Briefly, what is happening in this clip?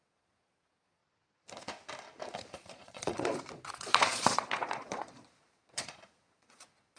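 Plastic film crinkling and tearing as it is peeled from a DVD case, with the clear plastic keep case clicking and snapping as it is opened and handled. The sounds come in several short bursts of crackles and clicks.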